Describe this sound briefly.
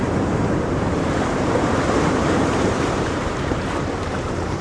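Wind gusting on the microphone over the wash of choppy sea, with a small fishing boat's engine and bow wash as a low hum underneath.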